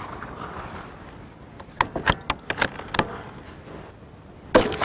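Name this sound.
rifle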